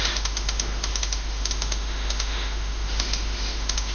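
Computer keyboard typing: irregular, quick key clicks, with a steady low hum underneath.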